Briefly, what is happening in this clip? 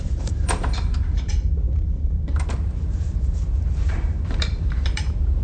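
Dishes and cutlery being handled: scattered light clinks and clicks, some ringing briefly, over a steady low hum.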